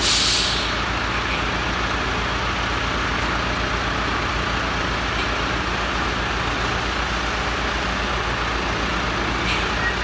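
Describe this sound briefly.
A heavy vehicle engine running steadily.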